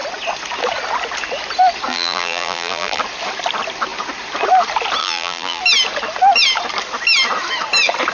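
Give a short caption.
Waterfowl calling.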